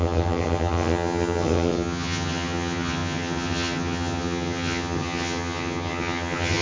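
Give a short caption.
Diesel passenger train passing close by.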